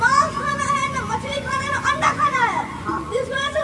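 Speech only: a boy speaking, with his pitch rising and falling.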